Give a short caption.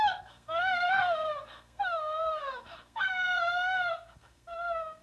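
A woman wailing and sobbing hysterically.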